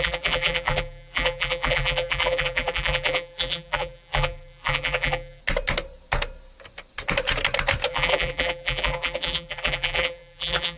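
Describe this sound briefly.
Computer keyboard typing in quick runs of keystrokes with short pauses between.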